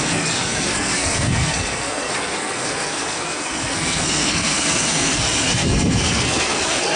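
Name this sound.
rain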